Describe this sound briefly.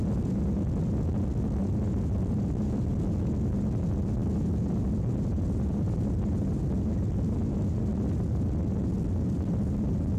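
Airbus A330-300 jet engines spooling up to takeoff thrust, heard from inside the passenger cabin.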